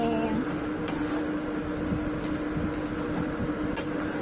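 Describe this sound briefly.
Rice vermicelli being stir-fried in a wok: a spatula and chopsticks scrape and toss through the noodles, with a few sharp clicks of the utensil against the pan. Underneath runs a steady mechanical hum with a constant low tone.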